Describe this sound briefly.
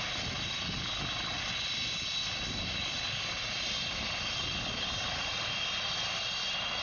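Eurocopter EC135 air ambulance helicopter running at full power, its turbines and rotor making a loud steady noise as it lifts off and climbs away.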